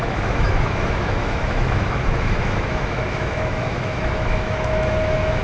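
A boat engine running with a steady low rumble. A faint steady whine joins about two and a half seconds in and stops near the end.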